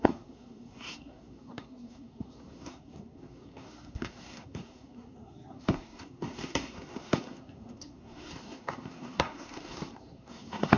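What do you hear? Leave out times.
Unboxing handling noise: a plastic wrapping bag crinkling, paper pages and moulded pulp packaging rustling, with scattered knocks.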